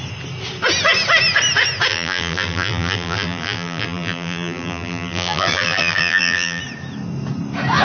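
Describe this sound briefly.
Giggling laughter in three short bursts of quick repeated ha-ha pulses.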